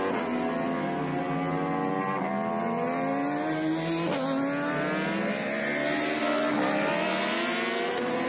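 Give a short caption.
Superbike racing motorcycles running at full throttle on a road circuit, several engines at once, their pitch climbing through the gears with sharp drops at each upshift and sweeping down as bikes pass.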